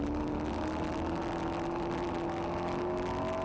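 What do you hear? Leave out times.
Street stock race car engine heard from inside the car at racing speed, with tyre and wind noise. Its pitch drops as the driver lifts for each turn.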